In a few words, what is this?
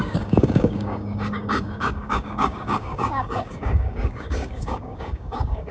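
dog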